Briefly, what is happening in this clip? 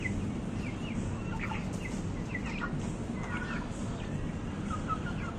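Young chickens clucking and giving short chirping calls again and again while they feed, with scattered light clicks.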